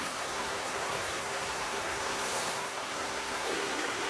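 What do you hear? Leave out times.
Shallow rocky stream running over stones and a small cascade in a steady rush, with a few faint knocks over it.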